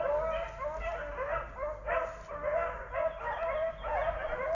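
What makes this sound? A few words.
hound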